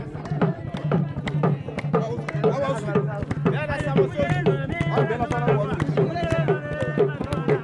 Sourou, Burkina Faso - Traditionnale Singings
Party organized at night around fire, singings
Lanfièra, Burkina Faso, 22 May 2016